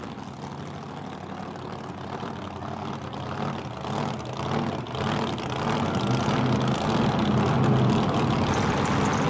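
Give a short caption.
Outlaw Anglia drag cars' V8 engines revving loudly, the pitch rising and falling. After a sudden cut there is a quieter, rougher stretch of engine and tyre noise during the smoky burnout.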